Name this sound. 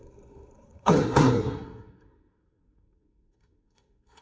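bang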